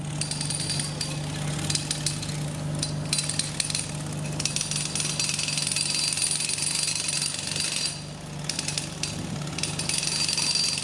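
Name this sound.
power tool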